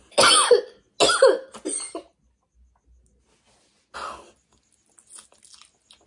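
A woman coughing hard twice, about a second apart, each cough a sudden burst that trails off falling in pitch, then a much fainter cough about three and a half seconds in: a reaction to very hot, spicy food.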